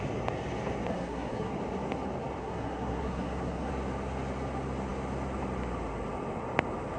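Car driving, heard from inside the cabin: steady tyre and road noise with a low engine hum. A few sharp clicks come through, two of them near the end.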